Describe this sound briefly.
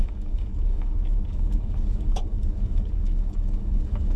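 Chevrolet V8 car cruising on a gravel road: a steady low rumble of engine and tyres, with scattered light clicks and rattles.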